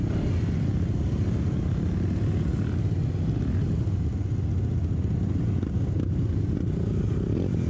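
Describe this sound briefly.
Off-road trail motorcycle engine running under varying throttle.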